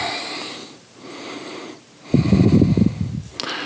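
A man breathing out in a fading hiss, then, after a short pause, a low nasal sound lasting about a second.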